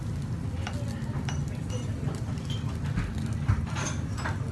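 Scattered light clicks and clinks of chopsticks against small ceramic dishes, the sharpest about three and a half seconds in, over a steady low hum of restaurant background noise.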